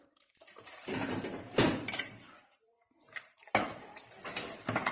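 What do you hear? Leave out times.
Hands working a raw whole chicken in wet herb-and-spice marinade inside an enamel basin: irregular wet squelching and slapping of the meat, with several sharp knocks of the bird and hands against the bowl.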